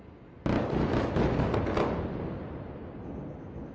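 Explosion from an airstrike. A sudden loud boom hits about half a second in, followed by a rapid string of sharp cracks from smaller bursts, then a rumble that dies away over about two seconds.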